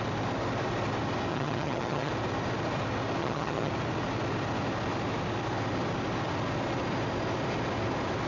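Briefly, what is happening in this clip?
Scheuchzer Grizzly 104 L rail-grinding train grinding the rails: a steady, loud grinding noise over the running of its engine.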